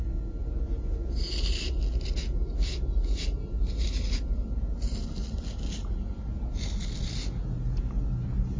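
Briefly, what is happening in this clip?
A straight razor scraping across stubble in a series of faint, irregular rasping strokes, over a steady low rumble.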